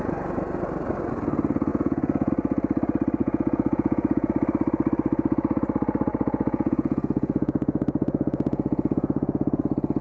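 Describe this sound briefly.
Dirt bike engine running as it is ridden along a dirt trail, the revs rising and falling with the throttle.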